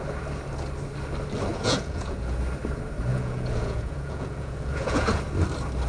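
A Jeep's engine running low and steady as it crawls over a wet, rocky trail, with a few short sharp noises from the crossing, one about one and a half seconds in and several more around four and a half seconds in.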